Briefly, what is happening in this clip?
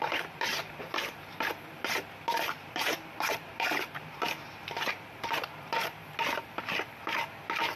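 Thick lotion and powder being stirred in a metal basin.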